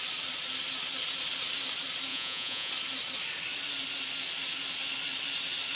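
Small rotary sanding tool with a pad running steadily against a transmission valve body plate, sanding off old gasket material: a steady high hiss with a faint low whine under it.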